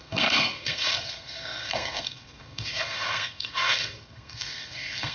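Paper and card rustling and rubbing as they are pressed and smoothed down by hand, in a few soft, brief strokes.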